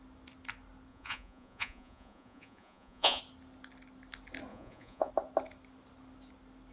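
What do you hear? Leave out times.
Clicks and snaps from a small plastic mini camera being handled, as its rotating lens block is turned and its back clip flexed.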